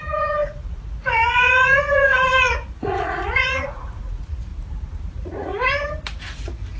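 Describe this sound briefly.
Ragdoll cat making a string of short chirping meows, about eight calls with two longer drawn-out ones among them. These are the calls a cat makes at birds it is watching.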